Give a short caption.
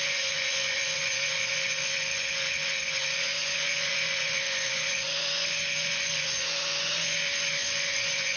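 Angle grinder running with its disc grinding down a high spot on fiberglass: a steady motor whine over a harsh grinding hiss.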